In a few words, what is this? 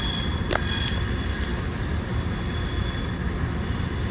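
train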